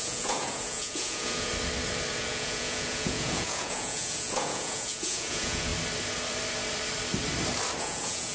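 PP plastic thermoforming machine running, a steady hum and hiss of motors and air. Its cycle repeats about every four seconds, each time with a short burst of hissing air, and knocks fall between the bursts.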